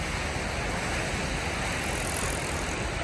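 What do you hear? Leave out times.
Steady outdoor background noise: an even rushing sound with a low rumble underneath.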